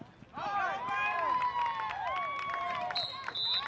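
Several young men shouting and hollering over one another, their voices rising and falling and overlapping, with a brief high steady tone near the end.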